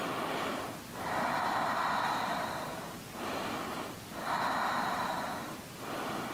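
A woman's faint, audible breathing, a slow series of about five inhales and exhales of a second or two each, through the nose.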